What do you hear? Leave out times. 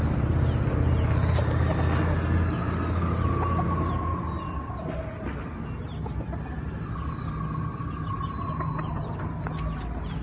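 Rooster calling.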